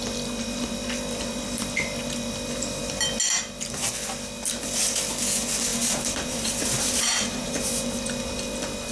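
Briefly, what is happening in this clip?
Eating glass noodles (funchoza) with a fork from a china plate: slurping and chewing, with the fork clinking and scraping on the plate, over a steady low hum.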